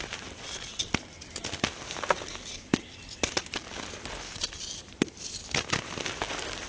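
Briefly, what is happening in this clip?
Fingers pressing and crumbling a dyed, reformed gym chalk block into loose chalk powder.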